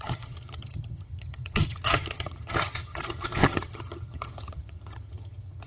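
Foil wrapper of a Topps baseball card pack being torn open and crinkled in the hands, a run of short crackling rustles with a dull thump about one and a half seconds in.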